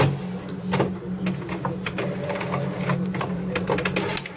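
Irregular clicks and taps of hard plastic parts being handled, over a steady low hum.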